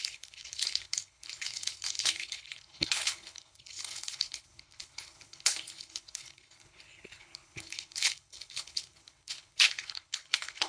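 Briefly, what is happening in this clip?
The crinkly wrapper of an L.O.L. Surprise Confetti Pop ball being peeled and torn off by hand, crackling and crinkling in quick irregular bursts.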